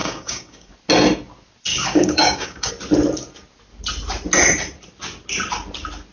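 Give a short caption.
A person eating rice and curry by hand: chewing and mouth sounds in short irregular bursts, with a few sharper clicks.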